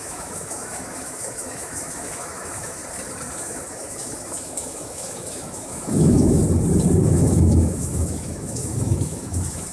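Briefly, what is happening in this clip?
Heavy thunderstorm rain pouring down steadily and splashing off the roof edge.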